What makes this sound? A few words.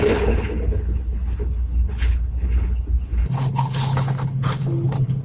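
room noise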